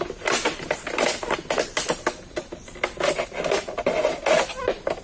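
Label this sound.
plastic bag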